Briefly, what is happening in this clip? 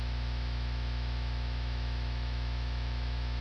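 Steady electrical mains hum, a low buzz with several evenly spaced tones and a faint hiss over it, unchanging throughout.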